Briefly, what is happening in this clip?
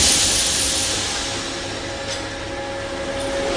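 Paris Métro MF67 steel-wheeled train running through the station: a loud low rumble of wheels on rail with some wheel squeal.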